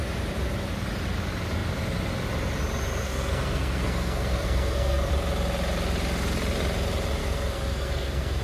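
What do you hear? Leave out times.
Road traffic running along a multi-lane city street.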